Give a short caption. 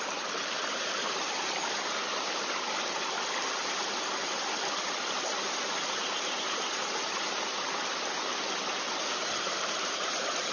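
Steady rush of a stream running.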